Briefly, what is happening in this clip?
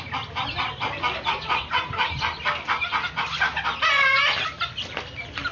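A flock of native chickens, hens and young birds, clucking busily while feeding.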